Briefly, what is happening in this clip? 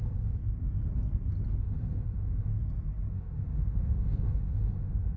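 Steady low rumble of a car driving, heard from inside the cabin, with a few sharp clicks or knocks now and then.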